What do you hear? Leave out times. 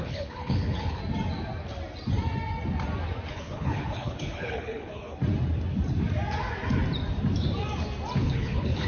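A basketball dribbling on a hardwood gym floor.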